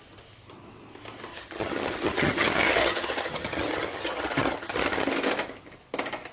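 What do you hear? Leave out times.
Cardboard packaging handled and slid: a box lid lifted off and an inner cardboard sleeve pushed open, giving irregular bursts of scraping and rubbing with a few sharp knocks.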